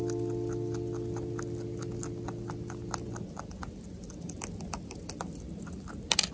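A rabbit chewing hay close to the microphone: a quick, even run of small crunching clicks.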